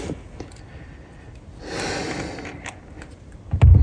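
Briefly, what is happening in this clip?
Cordless drill/driver running in three short runs as it drives screws into a boat radio's mounting case in the dash panel, driven gently so the plastic doesn't crack.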